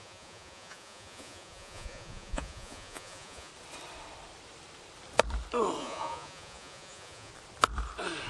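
A heavy splitting axe with a roughly five-pound wedge-profile head strikes a round of red oak twice, with sharp thwacks about five and seven and a half seconds in. Each strike is followed by a falling grunt from the man swinging it.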